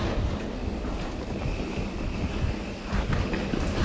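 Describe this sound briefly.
Mountain bike riding down a dirt trail.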